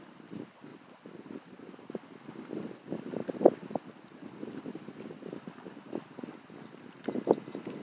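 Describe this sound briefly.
Wind buffeting the microphone, with scattered rustles and small clicks as a catfish is handled in a landing net.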